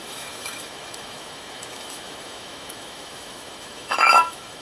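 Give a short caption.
A small plate clinking.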